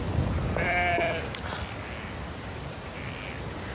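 A sheep bleating once, a short wavering call about a second in, over a low rumble of wind on the microphone.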